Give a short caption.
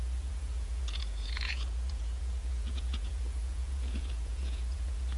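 A person biting and chewing crisp Honey Tong Tong potato snacks.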